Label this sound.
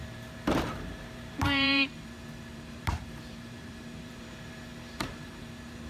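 basketball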